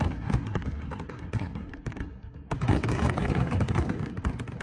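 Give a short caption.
Fireworks display: a dense barrage of bangs and crackling.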